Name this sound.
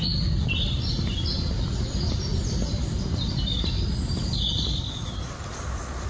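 bird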